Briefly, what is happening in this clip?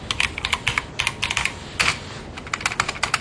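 Typing on a bone-stock Drop Alt 65% mechanical keyboard.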